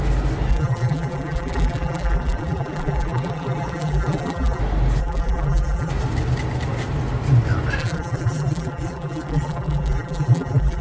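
Hands rubbing and handling the plastic housing parts of a Nokta Makro Simplex+ metal detector during reassembly, with scattered light clicks and scrapes over a steady low hum.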